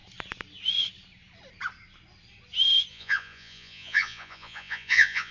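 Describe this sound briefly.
Grey francolin calling.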